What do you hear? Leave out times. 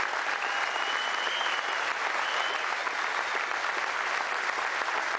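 Large crowd applauding steadily, a dense, even clapping that holds throughout.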